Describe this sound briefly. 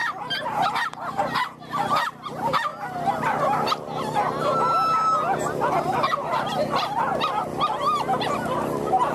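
Excited dogs yipping and barking in quick, overlapping high cries, over a steady hum.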